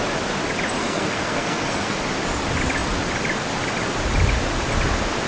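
Outdoor forest ambience: a steady background hiss with faint, scattered bird chirps, and wind buffeting the microphone about two-thirds of the way through.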